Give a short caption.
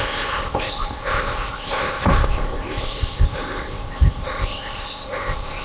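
Mountain bike rolling down a dry, stony dirt trail, its tyres crunching faintly over loose dirt and stones.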